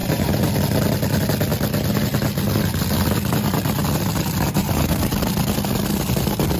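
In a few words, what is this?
dragster engine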